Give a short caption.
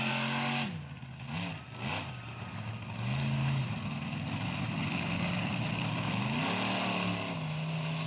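Monster truck engine revving hard in repeated bursts, its pitch swooping up and down as the throttle is blipped.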